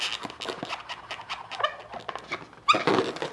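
Latex twisting balloons squeaking and rubbing as a Sharpie marker draws eyes on them and fingers grip them: soft scratchy rubbing with two short squeaks, about one and a half and two and a half seconds in, the second the loudest.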